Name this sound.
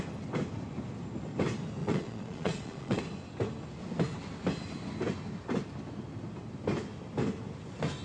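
train wheels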